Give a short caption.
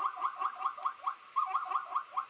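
Plains zebra calling: two short yelps.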